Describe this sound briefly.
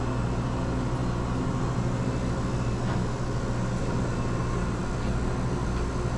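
Steady low hum of refrigeration machinery.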